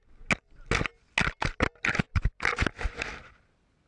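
A camera tumbling and bouncing over the ground before coming to rest in leaf litter: a quick string of about ten sharp knocks and cracks that stops about three and a half seconds in.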